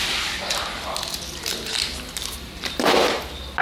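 Plastic lure packaging being handled and opened: faint crinkling and tearing, a louder rustle about three seconds in, and a sharp click shortly before the end.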